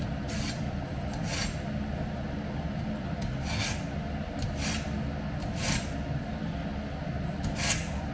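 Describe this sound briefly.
A steel kitchen knife blade drawn through a handheld knife sharpener to sharpen a dull edge: about a dozen short, high scraping strokes at irregular intervals, over a steady low hum.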